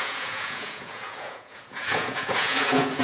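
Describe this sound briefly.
Packaging being handled around a flat-pack wooden panel: two or three light knocks of the board.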